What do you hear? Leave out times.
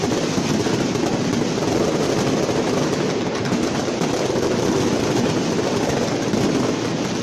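Fireworks show at very close range: a dense, continuous barrage of bangs and crackle, loud throughout.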